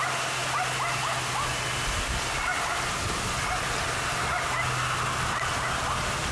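A flock of geese calling, many short honks overlapping one another, over a low steady hum.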